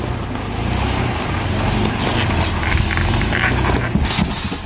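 Jeep Cherokee Sport (XJ) engine running steadily at low speed as the Jeep crawls down a rock ledge, with a few brief knocks about four seconds in.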